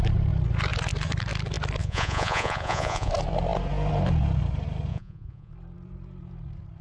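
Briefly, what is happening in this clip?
A car's engine runs with a low rumble as its tyre rolls slowly over a series of objects. Stacks of crackers crunch and crackle under the tyre.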